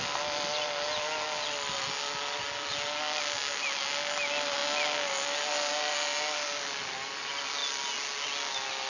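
Tiny 0.17 cc combustion engine of a small radio-controlled model plane droning in flight, its pitch wavering gently up and down as the plane flies around.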